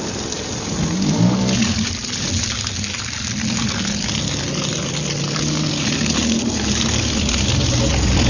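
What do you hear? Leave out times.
Water from a garden hose spraying onto a backhoe loader's tyres and bodywork.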